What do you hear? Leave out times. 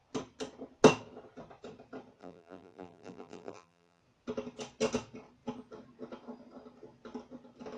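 Solid brass bulkhead light fixture handled and fitted together: irregular metal clicks, knocks and clinks of its brass body, cage and glass cover.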